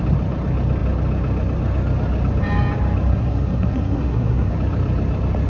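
Kubota M59 tractor loader backhoe's diesel engine running steadily at idle, with a brief higher whine about halfway through.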